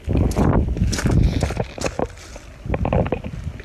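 Footsteps on leaf-strewn grass, an irregular run of short knocks and rustles, mixed with the bumps of a handheld phone being swung about.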